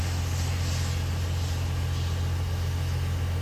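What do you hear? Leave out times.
Truck engine running steadily, heard from inside the cab.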